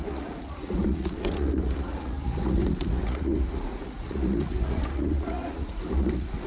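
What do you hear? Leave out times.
Wind buffeting the microphone in a constant low rumble, with irregular shouted voices and a few sharp clicks on top.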